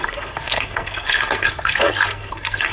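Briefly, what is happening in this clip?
Water splashing and sloshing in a plastic bucket as a hand swishes and scrubs a plastic toy figure through it, washing off mud, in short irregular splashes.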